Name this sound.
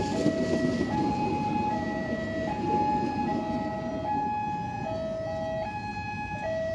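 level crossing alarm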